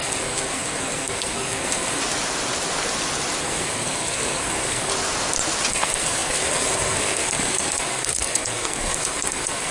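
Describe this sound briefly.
Blizzard snow ticking and pattering against surfaces near the microphone over a faint steady hiss.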